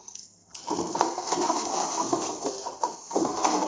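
Steel ladle stirring and scraping through garlic, onion and cumin frying in hot oil in a frying pan, with the oil sizzling. It starts about a second in, with a brief lull a little after three seconds.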